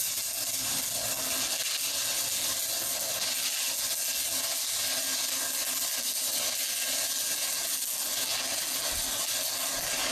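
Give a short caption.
Shielded metal arc (stick) welding: the electrode's arc giving a steady crackling hiss as a bead is run on flat steel plate.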